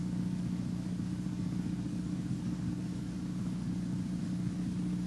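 Steady low hum over a faint even hiss: background noise on the meeting's audio line, unchanging throughout.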